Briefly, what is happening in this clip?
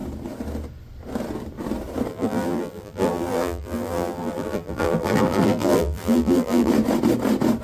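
Fingernails scratching and rubbing over the ridged plastic front grille of a GE air conditioner unit in quick, repeated strokes.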